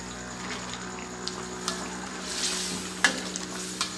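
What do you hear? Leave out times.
Chicken hang lay curry simmering in a wok, bubbling and sizzling steadily with scattered small pops.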